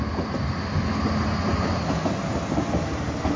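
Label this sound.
diesel railcar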